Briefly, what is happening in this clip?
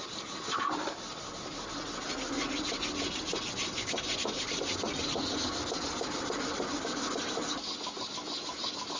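A flat sharpening stone rubbed back and forth over the oiled gasket face of a Nissan SD22 diesel cylinder head, dressing the surface: a steady scraping hiss with many small clicks.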